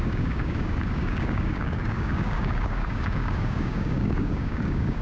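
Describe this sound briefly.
Wind buffeting the microphone over the crunch of knobby mountain bike tyres rolling on loose gravel: a steady, loud rushing noise.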